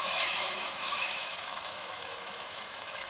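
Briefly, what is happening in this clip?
Chicken pieces sizzling in a wok as a cornflour-and-water slurry is poured in and worked through with a wooden spatula, to thicken the gravy.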